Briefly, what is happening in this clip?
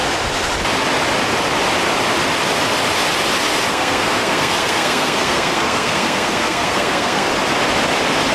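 Steady rush of sea surf below the cliff, mixed with wind on the microphone.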